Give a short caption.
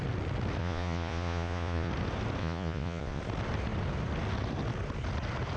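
Heavy wind noise on the microphone of a KTM 390 Adventure at highway speed, over the steady drone of its single-cylinder engine, which is held under 6,500 rpm while the bike is new and running in.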